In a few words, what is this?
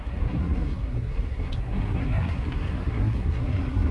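mountain bike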